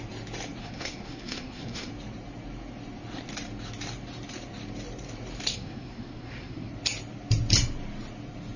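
Large tailor's shears snipping through stiff buckram: a run of short, crisp cuts. Near the end come two louder sharp clacks with a low thump.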